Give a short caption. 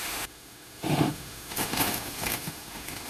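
Seasoned chicken strips sizzling steadily as they fry in olive oil and butter in a stainless steel skillet, with a few sharp knocks of a metal spoon against the pan.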